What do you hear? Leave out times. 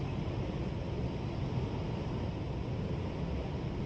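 Steady rushing background noise with faint, indistinct voices under it.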